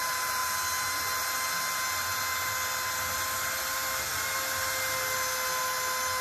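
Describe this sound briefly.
Trim router spindle on a CNC router gantry running at high speed with a steady high whine, its bit engraving a box outline about 2 mm deep into a board.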